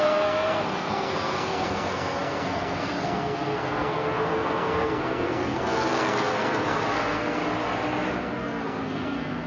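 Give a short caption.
The 1985 Bathurst-winning Jaguar XJS race car's V12 running hard through the gears. Its pitch climbs in long rises and drops back at the shifts.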